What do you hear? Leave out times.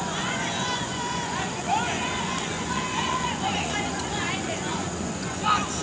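Distant shouts and chatter of soccer players and spectators over a steady outdoor background noise.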